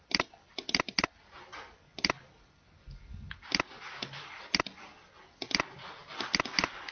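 Computer mouse clicking: about nine sharp, separate clicks, some in quick pairs.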